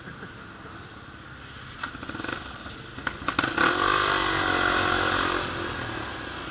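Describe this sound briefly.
Single-cylinder four-stroke engine of a Honda XR250 dirt bike running as it is ridden along a street.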